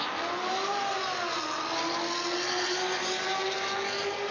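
Drag-race car's engine accelerating: its pitch climbs over the first second, then holds high and nearly steady, creeping up slightly toward the end.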